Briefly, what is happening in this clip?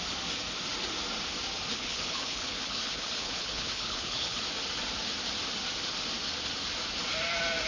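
Steady rush of a small waterfall spilling into a pool, with an occasional bleat from a flock of sheep and goats.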